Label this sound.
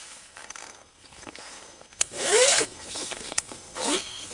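zipper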